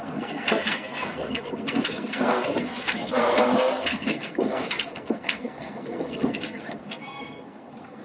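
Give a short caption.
Car cabin noise while driving in city traffic: a steady engine and road rumble that rises and falls.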